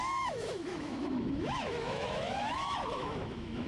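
Four brushless motors (T-Motor 1507 with Gemfan 4032 props) of a 4-inch FPV quad whining, the pitch swinging up and down with the throttle: a quick rise and fall at the start, a sharp spike in the middle, then a slower climb that drops off near the end.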